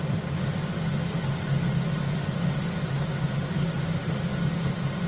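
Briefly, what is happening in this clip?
A steady low hum with an even hiss over it: chicken thighs frying in hot olive oil in a frying pan as more pieces are laid in.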